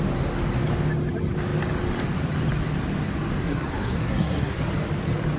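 Steady low mechanical drone, like a motor running, with a few short, faint high-pitched chirps about three and a half seconds in.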